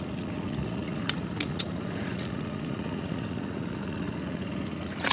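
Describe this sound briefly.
Metal pick knocking and scraping on rock oyster shells: scattered sharp clicks.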